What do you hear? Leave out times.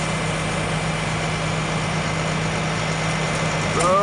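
Tow truck engine running steadily while its winch pulls a tipped-over enclosed cargo trailer upright.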